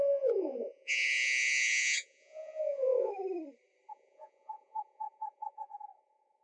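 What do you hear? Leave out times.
Owl calls.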